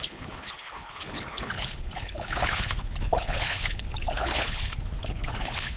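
Hatchet chopping at the edge of a hole in lake ice, each blow cracking the ice and splashing the slushy water in the hole, about two to three blows a second from about one and a half seconds in. A steady low rumble runs underneath.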